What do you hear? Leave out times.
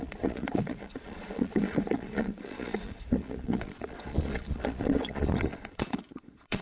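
Handling noise on a gun-mounted camera as a hunter walks over rocky ground: irregular knocks, scrapes and rustles from the shotgun and the footsteps.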